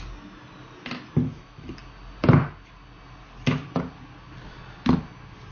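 Irregular knocks and clunks of hard objects being handled and set down on a workbench, about seven in all. The loudest comes about two and a half seconds in.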